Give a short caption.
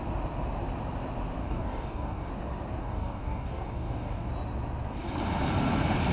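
British Rail Class 37 diesel locomotive.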